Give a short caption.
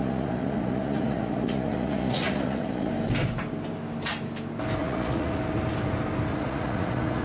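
Steady mechanical hum of kitchen equipment with several sharp knocks.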